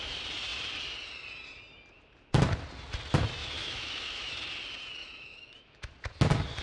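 Aerial firework shells from a La Palmese Fireworks display bursting with sharp bangs: two about two seconds in, then a quick cluster near the end. Each burst is followed by a long hiss as the stars burn out.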